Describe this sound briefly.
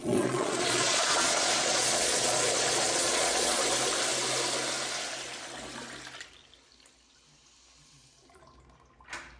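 Kohler Kingston flushometer toilet flushing.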